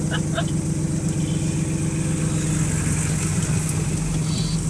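Vehicle engine running steadily, heard from inside the cab, its note shifting about three seconds in. A few faint light clicks in the first half second.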